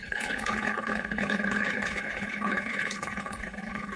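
Black iced coffee pouring in a steady stream from a plastic cup onto a woven-fabric flat and splashing into a bowl beneath, with ice cubes clicking against the cup. The pour starts abruptly.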